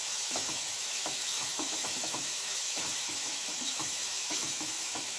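Sliced onions sizzling in hot oil in a metal pan as they are sautéed, with a spatula stirring them and scraping and tapping against the pan at irregular moments over a steady frying hiss.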